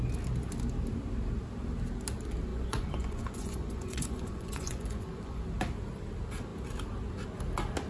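Scattered small clicks and taps of hands handling a paper milk carton, twisting its plastic screw cap and moving a plastic cup of ice cubes. The loudest is a sharp click a little before the end.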